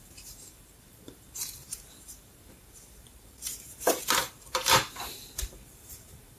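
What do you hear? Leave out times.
Small plastic model-kit parts being snipped and handled: scattered sharp snips and clicks.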